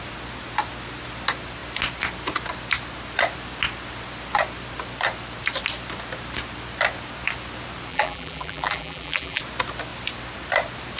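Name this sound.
tapped objects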